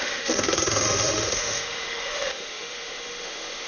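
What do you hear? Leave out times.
Electric hand mixer running at speed, its twin beaters whirring through egg yolks and sugar in a stainless steel bowl.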